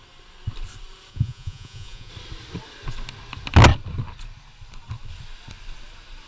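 Go-kart being pushed by hand with its engine off: scattered low bumps and rumbles from the rolling chassis, and one loud sharp knock about three and a half seconds in as it is handled.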